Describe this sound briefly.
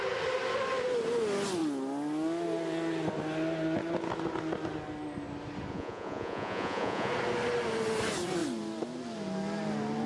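Racing motorcycles at full race pace on a road circuit, engines revving up and dropping through gear changes as several bikes are heard at once.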